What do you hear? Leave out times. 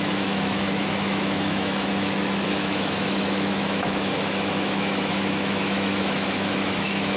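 An S4 automatic nesting ATC CNC router running steadily at work: a constant loud machine hum under a dense rushing noise.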